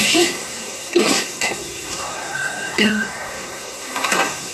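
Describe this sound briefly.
Onions frying in oil in a large aluminium pot, sizzling steadily, while a steel ladle stirs them.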